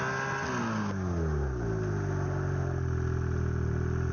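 2014 Ski-Doo Renegade Backcountry's 600 E-TEC two-stroke engine coming off the throttle as the snowmobile pulls up. Its pitch drops about a second in, then settles to a steady idle.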